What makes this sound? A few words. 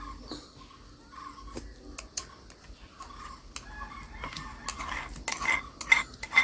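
food mixing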